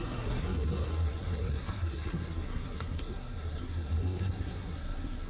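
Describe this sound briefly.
1953 Studebaker Commander's V8 engine and road noise heard from inside the cabin while driving, a low rumble that swells and eases as the car pulls along.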